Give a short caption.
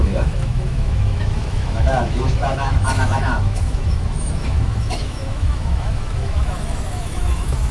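Low engine and road rumble of an open-sided park tour bus driving along, heard from on board.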